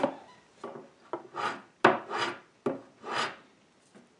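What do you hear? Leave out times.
A hand tool scraping and rubbing across an oak tabletop in several bursts of quick strokes, with short pauses between them.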